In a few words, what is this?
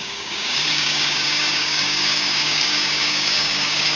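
blender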